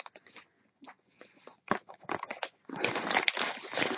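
Plastic mailing bag crinkling and rustling under the hands, with a few scattered clicks at first and steady crinkling from about three seconds in.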